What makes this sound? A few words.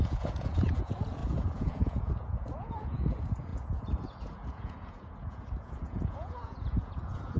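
horse hooves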